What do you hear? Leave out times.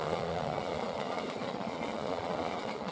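Electric locomotive hauling a long train of passenger coaches passing close by.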